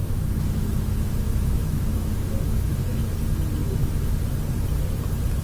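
Steady low background rumble with a faint hum, unchanging throughout.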